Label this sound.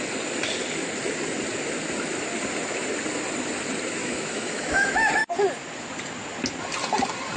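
rooster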